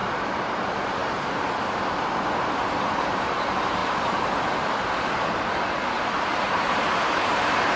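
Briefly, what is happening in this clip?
Steady road and tyre noise of a moving car.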